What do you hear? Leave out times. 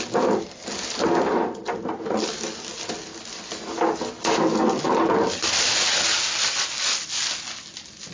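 Thin clear protective film being peeled off a freshly spray-painted RC truck body and handled, crinkling and crackling in uneven bursts.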